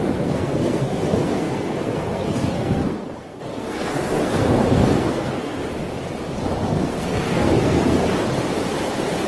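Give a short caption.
Sea waves breaking and washing on the shore.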